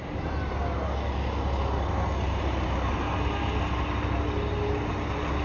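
City street traffic: a steady low rumble of vehicle engines over a continuous background of road noise, with a faint steady hum coming in about halfway through.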